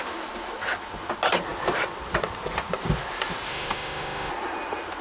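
Scattered light clicks and knocks, about a dozen at irregular intervals, over a quiet small-room background.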